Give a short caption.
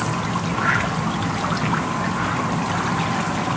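Wooden water wheel turning in a shallow stream, water spilling and trickling off its paddles over the steady flow of the stream, with scattered small drips and splashes.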